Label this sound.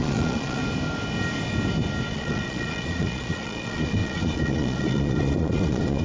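freight train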